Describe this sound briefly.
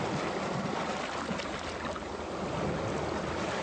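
Sea waves breaking and washing over the rocks and pebbles of a stony shore, a loud steady rush of surf.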